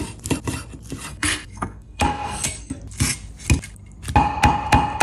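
Cleaver chopping BBQ pork and roast chicken on a wooden cutting board: sharp knocks at an uneven pace, then a quicker, steady run of about three strokes a second near the end.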